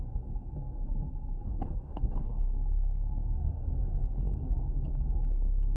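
Steady low rumble of a car's engine and tyres while driving slowly, heard from inside the cabin through a dashcam's microphone, with a cluster of light clicks and rattles about one and a half seconds in.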